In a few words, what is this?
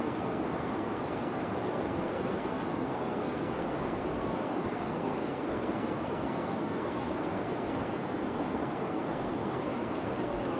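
river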